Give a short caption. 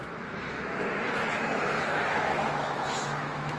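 Street traffic passing.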